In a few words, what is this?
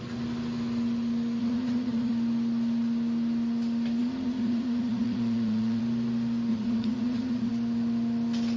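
garbage truck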